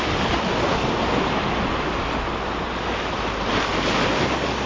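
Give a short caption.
Ocean surf breaking and washing over jetty rocks in a steady rush, with wind rumbling on the microphone.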